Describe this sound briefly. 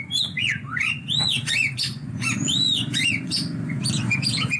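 Greater green leafbird (cucak ijo) and oriental magpie-robin (kacer) singing non-stop, a loud, fast stream of varied whistles, chirps and squawky notes.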